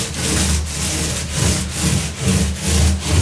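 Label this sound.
paint roller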